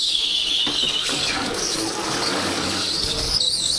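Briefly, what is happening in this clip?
Go-kart tyres squealing as they slide through corners on a smooth indoor track floor. The high squeal dips and rises in pitch in long stretches.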